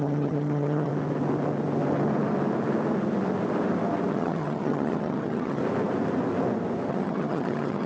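Douglas A-26 Invader's twin Pratt & Whitney R-2800 radial engines running at high power on a takeoff run: a loud, steady propeller drone whose low hum turns into a rougher roar, easing off near the end.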